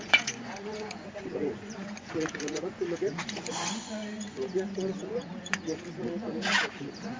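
Nylon weight belt with lead weights being wrapped around the waist and buckled: light clicks of the buckle and weights and short rasps of webbing pulled through the buckle, the loudest rasp near the end.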